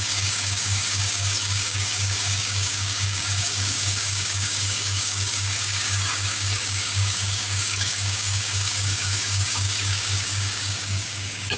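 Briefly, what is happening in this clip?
Bone-in rib chops sizzling steadily as they fry in butter in a non-stick pan.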